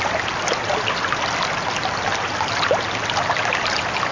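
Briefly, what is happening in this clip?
Rushing floodwater: a steady noisy rush with many small crackles.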